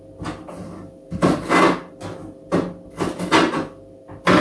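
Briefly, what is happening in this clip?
Hands working at a kitchen sink: a string of short, irregular rubbing and knocking sounds, with a faint steady hum underneath.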